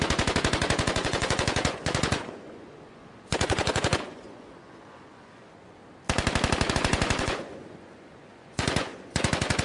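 Machine gun on a Humvee turret firing in bursts of about ten shots a second: a long burst of about two seconds, then several shorter bursts separated by pauses.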